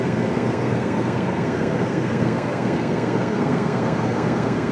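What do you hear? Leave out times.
Steady rushing noise on the flight deck of a Boeing 747-400F in flight on approach, with a faint steady whine.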